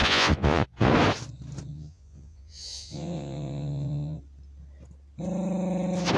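Small dog growling low and steady in two long growls, a warning while guarding the plush toy it is lying on, with a few short, sharp, noisy huffs at the start and near the end.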